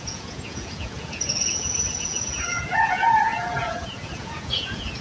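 A rooster crows once, faintly, starting about two and a half seconds in and lasting about a second and a half. Before the crow, a rapid run of high bird chirps and a thin high whistle can be heard.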